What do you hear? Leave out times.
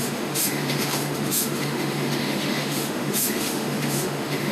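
Small electric motors of a homemade obstacle-avoiding RC car running.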